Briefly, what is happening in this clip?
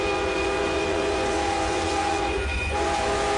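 Freight locomotive's multi-chime air horn blowing as the train approaches, several notes sounding together as a chord.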